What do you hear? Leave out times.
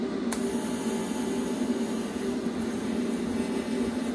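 TIG welding arc on a metal rail in a vise.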